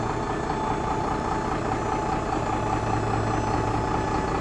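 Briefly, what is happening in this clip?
Freightliner FL70 container truck's diesel engine idling steadily.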